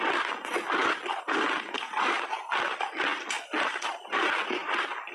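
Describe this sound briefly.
Close-miked crunching and chewing of a mouthful of refrozen shaved ice.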